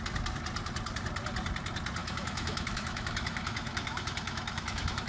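Small engine of a wooden river fishing boat running steadily, an even, fast chugging of about a dozen beats a second.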